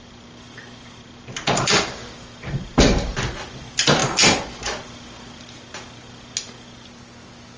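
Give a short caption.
Metallic clicks and short clattering handling noises from the reloading press and cartridge between bullet-seating adjustments.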